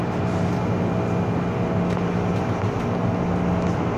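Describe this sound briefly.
MTR M-Train door-closing warning.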